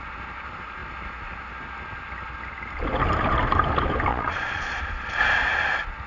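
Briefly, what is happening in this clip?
Scuba diver breathing through a regulator underwater.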